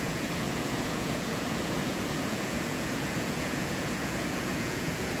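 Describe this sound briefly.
Steady rushing of a waterfall and its stream pouring into a rock pool.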